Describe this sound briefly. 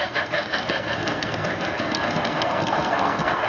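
Large-scale garden railway model train running along the track.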